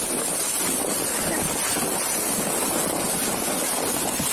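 Steady crunching and scraping of footsteps moving over snow-covered ice, with wind rushing on the microphone.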